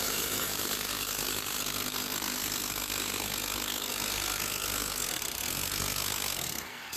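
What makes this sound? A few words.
demolition hammer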